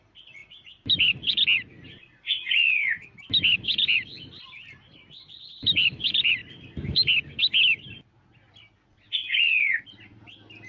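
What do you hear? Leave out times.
Female red-whiskered bulbul singing.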